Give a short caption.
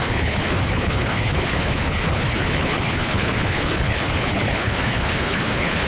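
Steady rush of wind and riding noise from a Kawasaki KLR650 motorcycle cruising at road speed, with wind buffeting the bike-mounted camera's microphone.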